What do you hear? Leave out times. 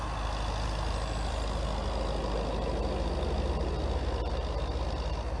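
Tractor diesel engine running steadily at an even pace.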